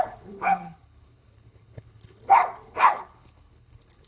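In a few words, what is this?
dog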